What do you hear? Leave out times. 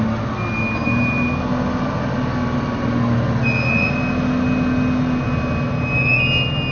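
SDLG wheel loader's diesel engine running and revving up and down as it manoeuvres with a load.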